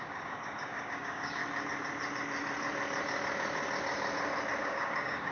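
Scania 113H truck's diesel engine idling steadily, growing slightly louder toward the end.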